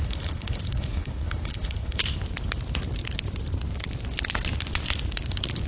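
An egg tipped from a small glass dish into a glass mixing bowl, then sugar poured in from a glass, with a cluster of clicks and knocks about four and a half seconds in. Scattered faint crackles and a low hum run underneath.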